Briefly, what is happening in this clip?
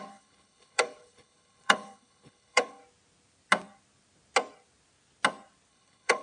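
Slow, even ticking.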